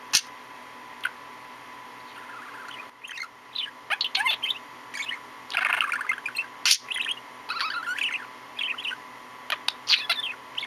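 Budgerigar chattering: a quick run of short chirps, squeaks and warbles that starts about three seconds in and keeps going, with two sharp clicks before it.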